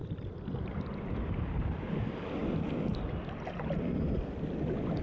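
Wind buffeting a GoPro's microphone in shallow surf, an uneven low rumble with water lapping around the wader. A single sharp tap comes near the end.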